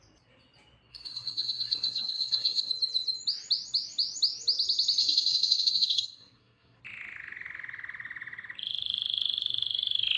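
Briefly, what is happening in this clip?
Canary singing.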